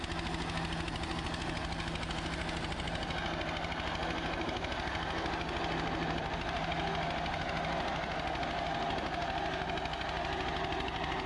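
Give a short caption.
Eicher 241 NC tractor's single-cylinder air-cooled diesel engine running steadily under load while pulling an eight-tyne cultivator through ploughed soil, with rapid, even exhaust beats.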